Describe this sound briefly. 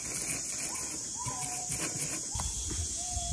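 Outdoor garden ambience.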